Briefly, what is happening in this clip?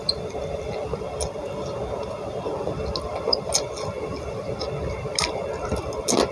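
Eating sounds: a person chewing by mouth with small, sharp wet clicks and smacks over a faint steady hiss.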